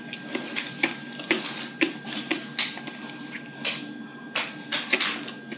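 Close-up chewing of a small, soft candy donut: irregular wet mouth clicks and short smacks, several a second, with a louder cluster about four and a half seconds in.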